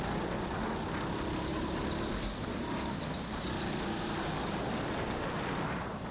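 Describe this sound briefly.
Go-kart's small petrol engine running at speed, heard from on board the kart. Its pitch rises and falls again and again as the throttle is opened and eased through the laps.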